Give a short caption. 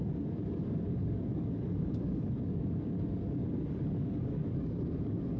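Steady cabin noise of an Embraer E175 jet airliner: an even rush of turbofan engines and airflow, with a faint constant tone above it.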